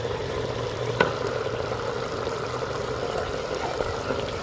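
Boneless chicken pieces and freshly added sliced onions frying in ghee in an earthenware pot, a steady sizzle. A single sharp knock sounds about a second in.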